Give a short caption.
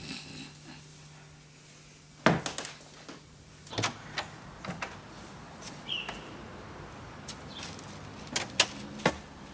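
A door being handled.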